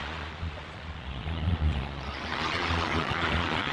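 Small waves breaking and washing up the beach: a soft hiss of surf that swells about two and a half seconds in and carries on.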